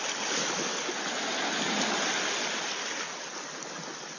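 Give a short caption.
Small sea waves washing in on a pebble shore.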